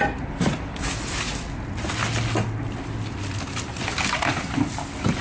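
Rummaging through a plastic tote bin: clothes and plastic bags rustle and crinkle, and items knock lightly against each other, in a string of short, irregular rustles and clicks.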